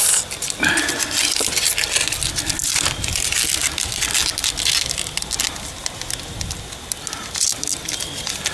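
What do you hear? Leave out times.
Dry papery skin being peeled off a white onion by hand: irregular crinkling and tearing crackles.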